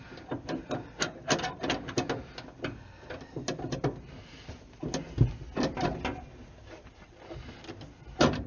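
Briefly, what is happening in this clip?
Irregular metallic clicking and clinking of hand tools and steel brake-lever parts being fitted and bolted back together, with runs of quick clicks.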